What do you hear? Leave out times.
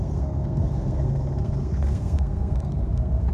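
Car driving on a snow-packed road, heard inside the cabin: a steady low rumble of engine and tyres.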